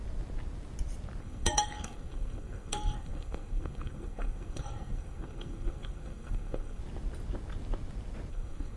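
Close-up chewing and mouth sounds of someone eating noodle soup, with a metal spoon and fork clinking against a ceramic bowl. There are three clear clinks, the loudest about one and a half seconds in.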